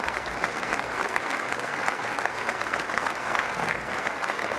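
A large seated audience applauding with steady clapping.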